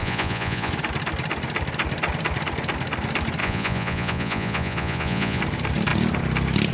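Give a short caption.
Old single-cylinder diesel engine of a mobile rice mill running steadily with the rapid, even thumping exhaust beat known as "ledok".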